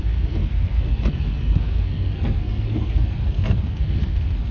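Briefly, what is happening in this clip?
Car cabin noise while driving in heavy rain: a low, steady road and engine rumble with the hiss of rain on the car.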